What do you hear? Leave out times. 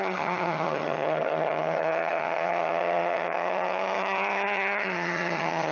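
Minibike engine running hard as the bike circles, its pitch rising and falling with the throttle.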